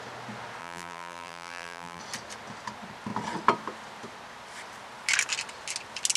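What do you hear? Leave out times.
Scattered metallic clicks and knocks of hand tools at work on a car's front wheels and jack.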